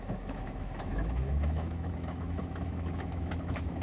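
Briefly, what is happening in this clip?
Car baler's hydraulic power unit running under load as it crushes a car body.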